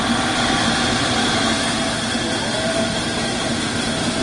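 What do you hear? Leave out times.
Sawmill band saw running and ripping a thick wooden plank lengthwise into boards: a steady, even machine noise with a strong high hiss.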